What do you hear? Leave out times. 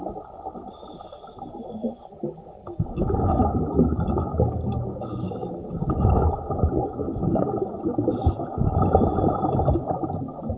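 Scuba diver breathing through a regulator underwater, close to the camera.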